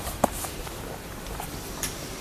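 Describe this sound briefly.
Light clicks and knocks of chopsticks and tableware being handled at a table, over quiet room tone.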